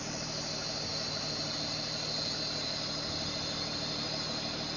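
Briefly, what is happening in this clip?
Tractor engines working field implements.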